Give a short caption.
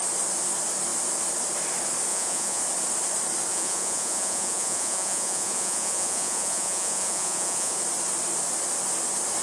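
Steady mechanical hum with a high hiss from a running robotic pick-and-place cell: a Fanuc M-1iA delta robot tracking and picking candies from a rotating dial. No single pick or impact stands out above the even drone.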